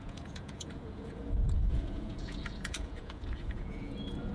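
Light clicks and rattles of loose wiring and plastic electrical connectors being moved by hand in a car engine bay, with a low dull thump about one and a half seconds in.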